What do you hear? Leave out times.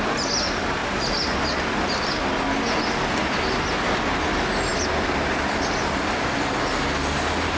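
Steady rushing noise of distant road traffic.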